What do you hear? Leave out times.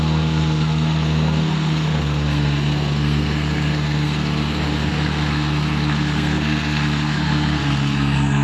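Ride-on rice transplanter's small engine running steadily, growing louder as the machine comes closer; its note steps up and down a few times as the engine speed changes.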